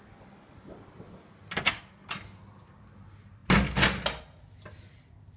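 Several sharp bangs or knocks: two about two seconds in, then a louder cluster of three or four close together about four seconds in, over a low steady hum.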